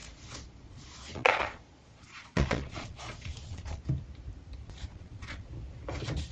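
A paper journal being handled on a desk: the cover is opened and the pages are turned, with paper rustling and a couple of sharp knocks, one about one and a half seconds in and another about a second later.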